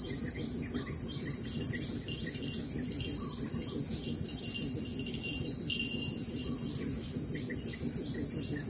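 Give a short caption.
A steady, high insect chorus runs throughout, in two pulsing bands, over a steady low rumble.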